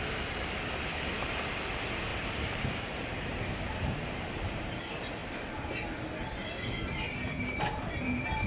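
Passenger coaches rolling slowly past with wheels and running gear rumbling, then a high, steady brake squeal that starts about two and a half seconds in and grows louder as the train slows to a stop near the end.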